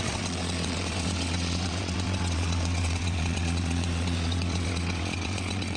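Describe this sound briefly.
Diesel engine of a tracked feller buncher running steadily under load.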